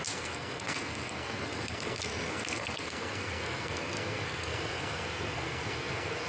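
Steady outdoor hiss with a handful of sharp clicks and snaps in the first three seconds.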